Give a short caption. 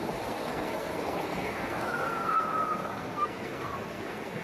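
A swollen, muddy stream rushing and splashing over rocks in a steady flow.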